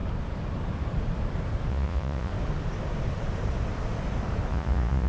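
Steady rush of flowing river water, with wind buffeting the microphone in a low, uneven rumble.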